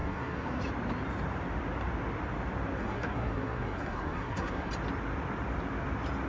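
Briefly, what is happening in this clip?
Airliner cabin noise in flight: a steady, even rush of airflow and engine noise with a faint low hum, and a few light ticks.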